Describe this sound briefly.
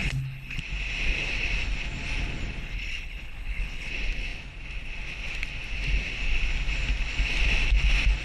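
Wind rushing over the microphone of a skier's action camera, with low buffeting, mixed with the hiss of skis running through deep powder snow.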